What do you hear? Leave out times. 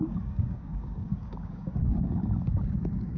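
Muffled underwater rumble of water moving around a phone in a waterproof housing, with uneven surges and scattered faint clicks.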